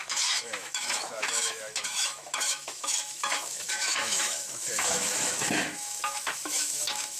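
Onions and peppers sizzling in a large hot pan while a metal spatula scrapes and turns them, with repeated quick scrapes and clanks of metal on metal over a steady high hiss.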